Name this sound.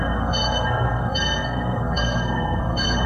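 crossing bell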